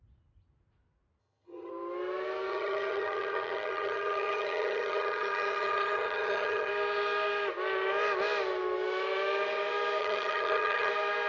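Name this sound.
steam whistle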